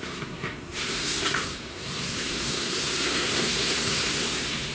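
Cardboard box sliding across a desk: a few light knocks, then a long scraping hiss that swells and fades over a few seconds.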